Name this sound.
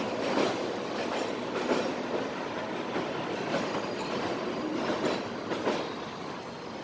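subway train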